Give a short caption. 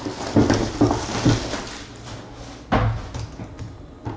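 Cardboard product boxes being opened and handled by hand: a tear strip pulled, packaging rustling, and cardboard scraping and knocking on the tabletop.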